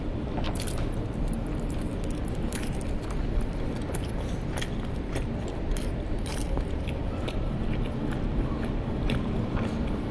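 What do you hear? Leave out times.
Close-up chewing and biting of sticky glutinous rice dumplings (zongzi), with many small wet mouth clicks and smacks throughout.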